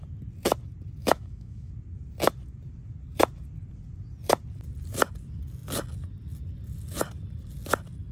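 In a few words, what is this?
knife cutting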